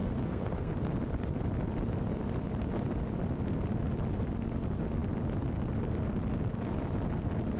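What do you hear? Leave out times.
DJI Phantom quadcopter's propellers running steadily, heard from the camera carried on it, with heavy wind rushing over the microphone.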